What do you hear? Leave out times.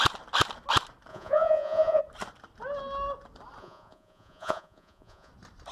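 Airsoft guns firing single shots.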